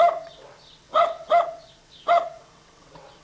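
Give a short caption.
A dog barking repeatedly: short sharp barks in bunches of two or three.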